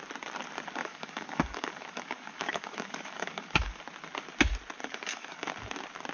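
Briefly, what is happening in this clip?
Hatchet chopping small wet branches into kindling on a wooden chopping stump: about fifteen sharp strikes.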